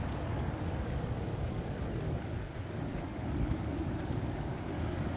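High wind blowing steadily, with low, uneven buffeting on the microphone and a few faint ticks.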